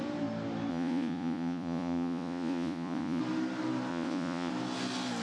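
Car engine revving hard and held at high revs, its pitch wavering up and down as the car slides. A loud hiss rises about four and a half seconds in.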